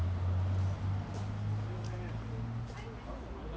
Tokyo, Sotokanda - toast place
customers waiting for their orders in front of the place. every once in a while a waitress walks out of the place and shouts out the order number. sounds of the grills in the background coming from inside of the fast food joint. one of the main streets. motorcycle roar inevitable.